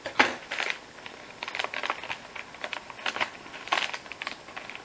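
Crinkly plastic snack bag of sweet potato chips rustling and crackling as it is snipped with scissors and pulled open by hand: a run of irregular sharp crackles, the loudest about half a second in.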